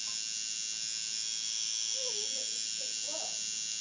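Electric tattoo machine buzzing steadily as the tattooist works the needle into skin.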